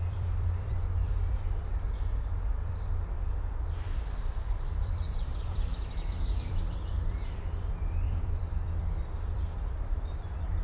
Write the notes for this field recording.
12:24 Friedhof Columbiadamm, Berlin, (remote microphone: AOM 5024HDR/ IQAudio/ RasPi Zero/ 4G modem)